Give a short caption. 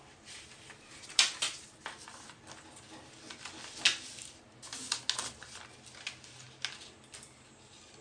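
Sheets of watercolour paper rustling and flapping as they are unclipped from wooden clothespins and shuffled into a stack by hand, with a few sharper, louder rustles.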